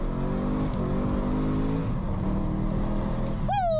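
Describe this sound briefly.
BMW E92 M3's S65 V8 revving hard in a launch on a wet road.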